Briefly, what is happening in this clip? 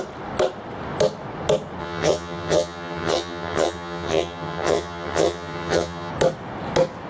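Hand hammer striking a row of steel wedges and feathers in a Pennsylvania bluestone slab, working along the line to drive them and split the stone.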